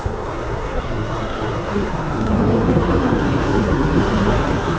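Steady wind noise on the microphone, with sea surf washing on a rocky shore underneath.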